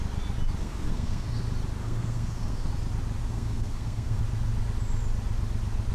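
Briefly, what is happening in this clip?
Steady low rumble of wind and handling noise on a handheld camera carried while jogging, with a few faint bird chirps.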